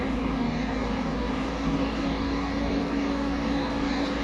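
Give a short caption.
Caterpillar E120B hydraulic excavator's diesel engine running under load as it digs and swings, a steady drone whose pitch sags briefly a few times as the hydraulics take load.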